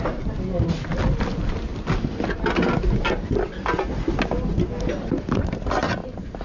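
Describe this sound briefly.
Background voices of people talking, with scattered short knocks and clicks of cardboard game boxes being handled and shifted on a crowded table.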